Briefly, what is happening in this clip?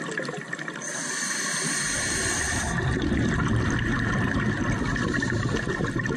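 Scuba diver's regulator breathing heard underwater through a camera's waterproof housing.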